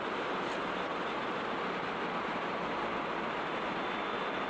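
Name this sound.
traffic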